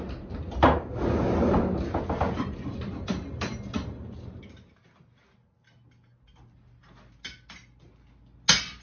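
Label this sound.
blacksmith hammer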